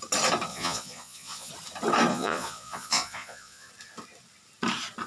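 Kitchen jars and lids clinking and knocking as they are handled, a few separate clatters with the longest and loudest about two seconds in. They are likely the stainless-steel jars of a mixer grinder.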